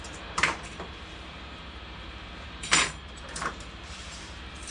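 Short sharp snips and clicks of grooming scissors, two clear ones about half a second and three seconds in and a fainter one just after, over a steady low hum.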